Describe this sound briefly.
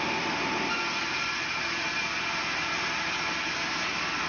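Sawmill band saw running steadily while a long plank is guided along its table: a constant machine noise with a steady high tone that holds at one level throughout.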